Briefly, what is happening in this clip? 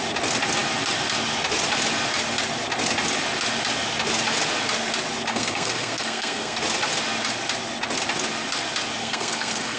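Knitting machine working.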